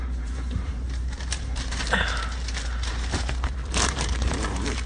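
Soft rustling and a few crinkles close to the phone's microphone as it is handled while its holder crouches down, over a steady low hum.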